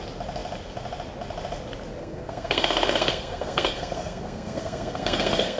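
Airsoft electric guns firing short full-auto bursts of rapid clicking shots, one burst about two and a half seconds in and another about five seconds in, with a brief burst between.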